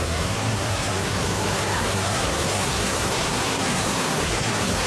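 Waterfall rushing steadily as white water pours over and between boulders.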